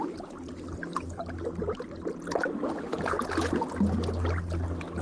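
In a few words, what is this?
water splashing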